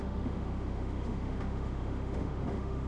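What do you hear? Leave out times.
A vehicle's engine running steadily with road noise, heard from on board.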